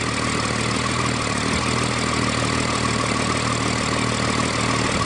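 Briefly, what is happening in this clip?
BMW N57 3.0-litre straight-six turbo diesel idling steadily with its intake manifold removed, drawing air straight in through the open intake ports.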